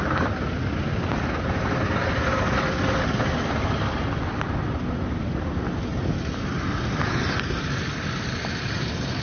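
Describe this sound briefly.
Roadside street traffic: a steady hum of motor traffic.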